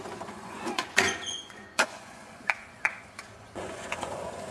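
Skateboard on concrete: several sharp clacks and knocks of the board, the loudest about a second in, then the wheels rolling steadily over the pavement for the last second or so.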